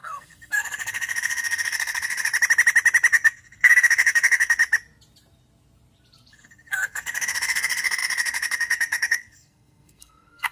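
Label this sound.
laughingthrush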